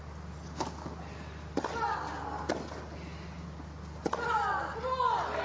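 Tennis rally on grass: sharp racket strikes on the ball about a second apart, some followed by a player's voiced grunt or shout, over a steady low hum.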